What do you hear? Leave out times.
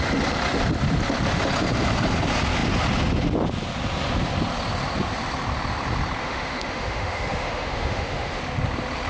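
Touring coaches driving off.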